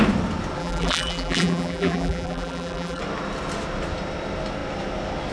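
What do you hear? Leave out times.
Stick-boom crane's engine running steadily while it holds a load.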